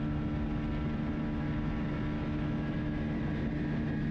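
Speedboat engine running steadily under way: an even drone with a noisy rush over it.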